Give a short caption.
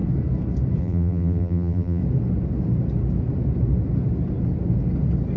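Airbus A330-200 cabin noise during the climb after takeoff: the General Electric CF6-80E1 turbofans at climb power and the airflow over the fuselage make a steady, deep rumble with a faint whine in it, heard inside the cabin behind the wing.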